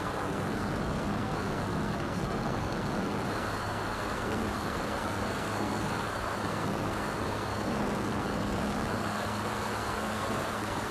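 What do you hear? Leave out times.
Electric motor and propeller of a Multiplex FunCub RC plane in flight, picked up by the onboard camera: a steady hum under loud wind rush, its pitch stepping up and down a little with the throttle.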